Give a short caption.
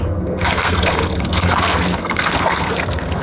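Hooked trout thrashing and splashing in shallow water at the bank as it is reeled in.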